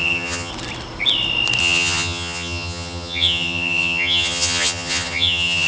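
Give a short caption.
Songbirds singing and calling.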